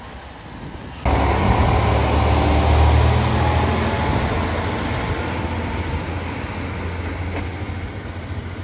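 JR Shikoku 1000 series diesel railcar: a low rumble at first. About one and a half seconds in, its diesel engine's deep running sound and rail noise come in suddenly and loud, then fade gradually as the railcar pulls away.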